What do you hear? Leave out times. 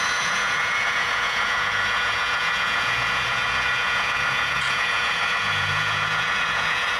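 Model diesel locomotive's Soundtraxx Tsunami sound decoder playing a diesel engine running through the loco's small onboard speaker as it moves slowly.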